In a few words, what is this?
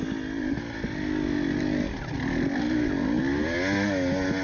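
dirt bike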